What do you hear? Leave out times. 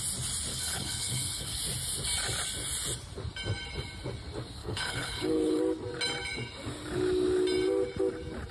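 2-8-2 Mikado steam locomotive No. 40 pulling out with a train.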